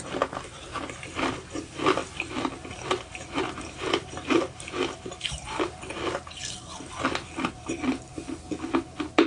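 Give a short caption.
Close-up chewing of a mouthful of baked edible clay.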